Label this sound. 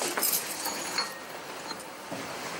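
coffee cup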